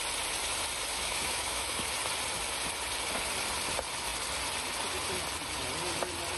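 Soup with mackerel and vegetables simmering in a pan: a steady sizzling hiss, with a couple of light taps of a wooden spatula against the pan as the fish is stirred and broken up. A low hum comes in near the end.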